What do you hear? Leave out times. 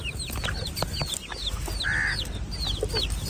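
Young chicks peeping continuously.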